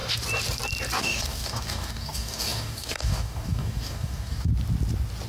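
Dog whining: three short high whines about half a second in, over a low rumble of wind and handling on the microphone, with a few rustles.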